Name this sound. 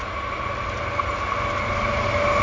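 freight train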